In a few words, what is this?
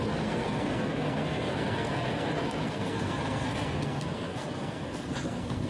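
suitcase wheels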